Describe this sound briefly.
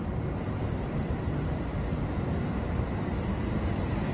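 Shinkansen train pulling out, its motor whine rising slowly in pitch and growing louder over a steady running rumble as it gathers speed.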